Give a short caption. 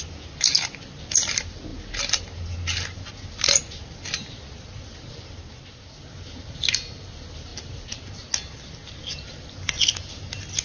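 Small metal parts of an automatic center punch clicking and scraping as its coil spring and threaded brass sections are handled and fitted back together: scattered sharp clicks, some in quick clusters.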